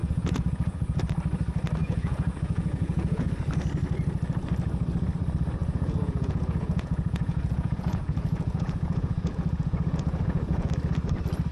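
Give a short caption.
Motorcycle ridden along a rough gravel road: a steady low rumble of engine and wind on the microphone, with scattered clicks and rattles.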